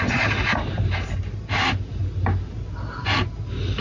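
Knife blade scraping across a hard, glitter-dusted surface in a series of short, faint strokes, about six in all, the first and longest being the loudest.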